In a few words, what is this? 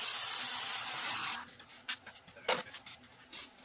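welder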